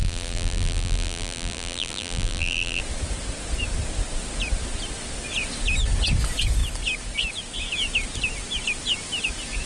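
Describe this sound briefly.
Young chickens peeping and chirping.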